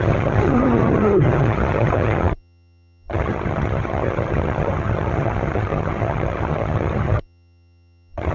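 Steady running water, as of a stream. Two short calls that drop in pitch sound about a second and a half apart near the start. The sound cuts out to total silence twice.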